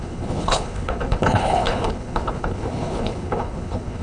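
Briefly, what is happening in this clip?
Pliers working a steel split pin out of a motorcycle's castellated rear axle nut.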